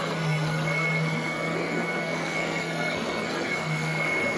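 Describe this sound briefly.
Royal commercial upright vacuum running while pushed back and forth over carpet.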